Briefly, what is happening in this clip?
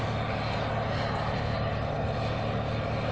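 John Deere 8R tractor's diesel engine running steadily under load as it pulls a tillage implement through the ground: a deep, even drone with no change in pitch.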